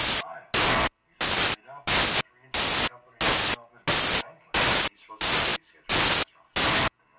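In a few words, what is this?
static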